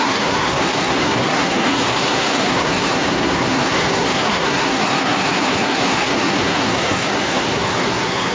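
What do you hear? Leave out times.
Sea surf breaking and churning against the rocks at the foot of a sea cliff.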